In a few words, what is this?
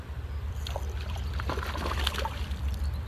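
water splashing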